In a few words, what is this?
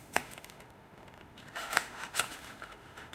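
foil packet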